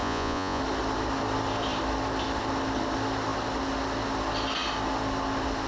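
Steady machine hum with a constant low drone and one steady tone. A single sharp knock comes about five seconds in, with two faint clicks before it.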